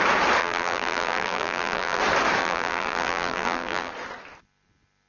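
Audience applauding, a dense clapping that cuts off suddenly about four and a half seconds in.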